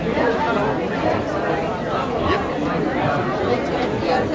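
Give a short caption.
Busy restaurant dining room: many voices chattering and overlapping, with nearby conversation at the table.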